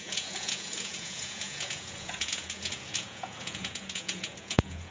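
Hot oil crackling and popping in the cavities of an appe pan, with mustard seeds spitting in it and suji batter sizzling as it is spooned in: a dense, irregular patter of sharp clicks over a steady hiss. Two louder knocks come near the start and near the end.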